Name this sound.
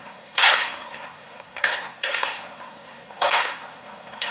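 spoon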